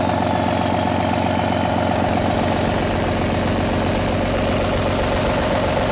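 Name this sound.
diesel engine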